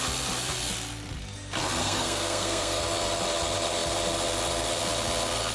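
Cordless electric ratchet with an 11 mm socket spinning nuts off the mirror mounting studs. It runs, stops briefly about half a second in, then runs steadily again for about four seconds.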